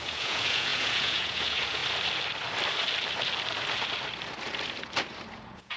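Pea gravel pouring from a bag into a cardboard sonotube form, a steady rush of stones for about six seconds. It is followed by a few scattered clicks as the gravel is spread by hand.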